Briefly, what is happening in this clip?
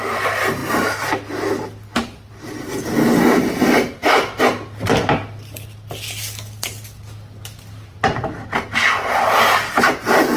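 Freshly restored vintage metal hand plane cutting shavings along the edge of a board clamped in a vise. It is rasping wood in several runs of quick strokes with short pauses between them.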